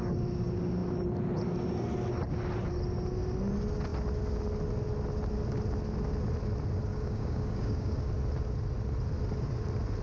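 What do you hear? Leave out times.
Sea-Doo RXP-X 300 jet ski's supercharged Rotax three-cylinder engine running under way, with loud rushing wind on the microphone and water noise.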